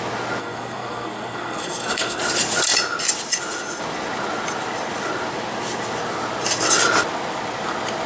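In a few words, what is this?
plastic sprue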